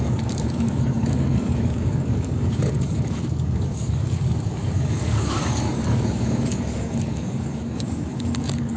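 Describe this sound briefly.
Steady low engine and road rumble heard from inside a moving car's cabin.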